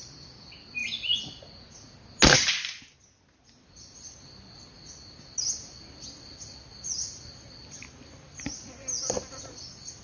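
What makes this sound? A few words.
rifle shot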